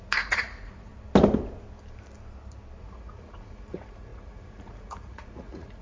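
Heavy glass beer mugs clinking together in a toast, with one loud knock about one and a half seconds in. A steady low hum follows, with a few small faint knocks.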